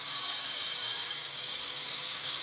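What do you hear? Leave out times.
Angle grinder cutting through the edge of a cured fiberglass laminate panel, trimming it to its marked outline.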